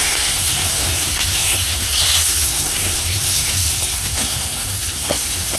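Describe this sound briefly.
Bacon sizzling in a small fry pan over a wood fire, a steady frying hiss with scattered light clicks.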